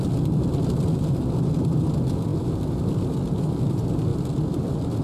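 Steady road and tyre noise of a Renault Zoe electric car driving on a wet road in the rain, heard from inside the cabin as an even low rumble with hiss.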